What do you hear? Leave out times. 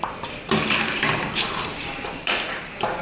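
Metal spoon stirring a wet paste of sugar and baking soda in a small ceramic bowl: gritty scraping broken by sharp, irregular clinks of the spoon against the bowl's rim and sides.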